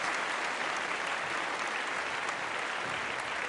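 Audience applauding steadily after a talk.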